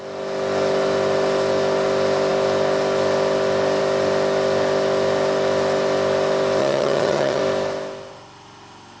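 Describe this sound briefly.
A direct-drive piston air compressor running loud and steady, alternating with a silenced oil-free compressor running far quieter.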